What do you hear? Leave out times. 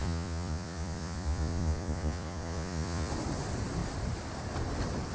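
Class V river rapids rushing loudly and steadily around a whitewater kayak running through them, with water splashing close to the microphone.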